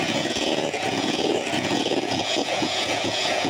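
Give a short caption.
Handheld electric mixer running steadily, its twin wire beaters whipping cream in a stainless-steel bowl, with an irregular clatter as the beaters knock and scrape against the metal bowl.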